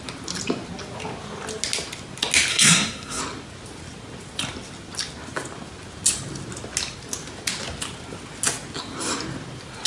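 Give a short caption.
Crab leg shells cracking and snapping as they are broken open and bitten, with chewing.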